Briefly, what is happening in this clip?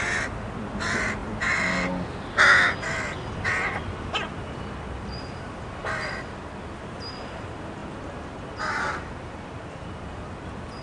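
Crows cawing.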